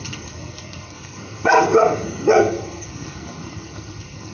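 A dog barks three times in quick succession, starting about one and a half seconds in, over a low steady background hum.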